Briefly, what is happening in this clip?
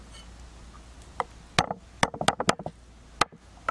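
Knife chopping in irregular strokes.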